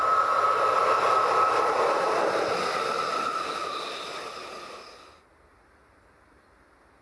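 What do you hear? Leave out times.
Class 482 electric locomotive running past close by.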